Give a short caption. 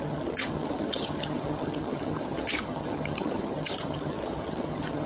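Close-miked bites and chewing of a brown-bread sandwich.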